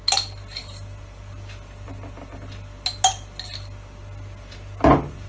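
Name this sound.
spoon and pot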